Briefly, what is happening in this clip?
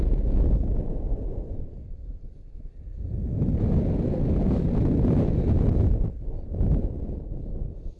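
Wind buffeting an action camera's microphone as a rope jumper swings on the rope under a bridge.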